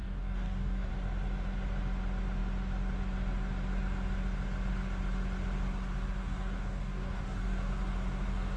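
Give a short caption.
Engine of heavy construction equipment running steadily.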